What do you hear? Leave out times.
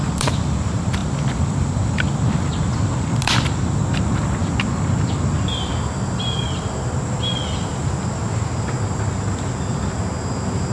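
Woodland ambience: a steady high drone of insects.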